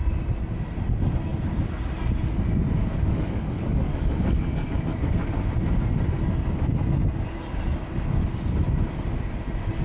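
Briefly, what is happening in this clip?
Double-stack intermodal freight train's loaded well cars rolling past, a steady heavy rumble of steel wheels on the rails.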